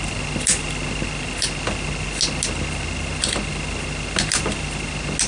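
Rolson combination bike lock's number wheels being turned, clicking from one number to the next: about eight sharp clicks at uneven intervals, some in quick pairs.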